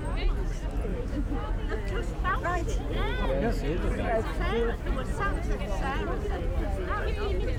Mackeridge Ln, York, UK - Farndale Show ... Silver band ...
Farndale Show Bilsdale Silver band ... walk pass ... lavalier mics clipped to baseball cap ...